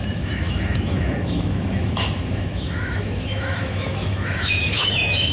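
Young rosy-faced (peach-faced) lovebird giving faint, short high chirps as it is hand-fed soft rice, most of them near the end.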